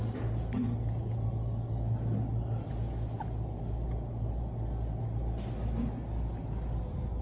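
Steady low hum or rumble, even in level throughout, with a few faint short knocks, the loudest about half a second in.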